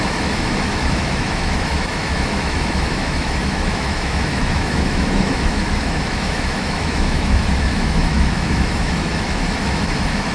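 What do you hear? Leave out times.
Steady rain falling.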